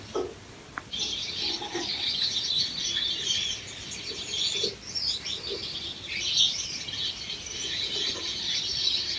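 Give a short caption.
Gouldian finches singing and chattering softly.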